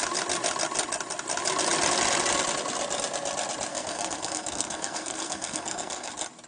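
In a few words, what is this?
sewing machine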